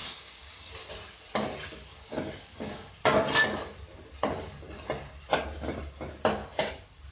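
Metal spoon scraping and clinking against an aluminium kadai as a watery tomato-onion masala is stirred, in about nine separate strokes that thin out near the end. The masala sizzles in the pan underneath.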